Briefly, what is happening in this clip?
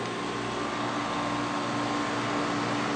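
Inground pool pump and filter system running steadily: a constant electric motor hum with water rushing through the plumbing, and a few faint steady tones that come and go.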